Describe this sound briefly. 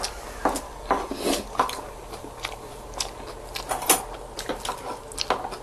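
Close-up eating sounds.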